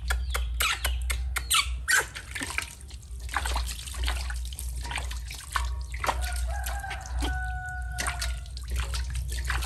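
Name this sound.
monkey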